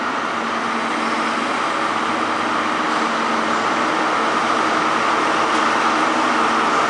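Diesel engine of a Class 43 HST power car running as the train creeps along the platform: a steady drone with a few held low tones, growing slowly louder as the power car comes past.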